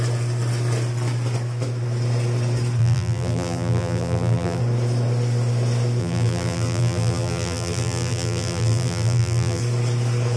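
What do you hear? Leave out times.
Live power line arcing in the rain with a loud, unbroken low electrical buzz, over steady rainfall hiss.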